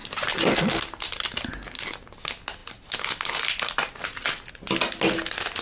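Plastic wrappers of sealed gummy-candy trading-card packets crinkling as they are handled and picked up, a dense run of sharp crackles.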